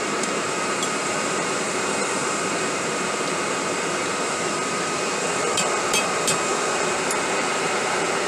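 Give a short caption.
Electric leaf blower running steadily as it forces air into a forge. Over it, a hand hammer rings on hot steel tongs on an anvil.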